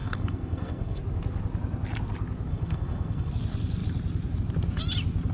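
A cat gives a short, high yowl about four and a half seconds in, from being stepped on, over a steady low rumble.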